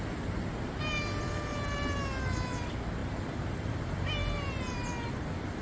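A cat meowing twice: a long meow that slides slowly down in pitch, then a shorter falling meow just over a second later.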